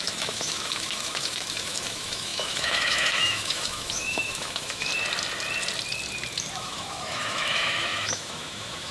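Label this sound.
frying food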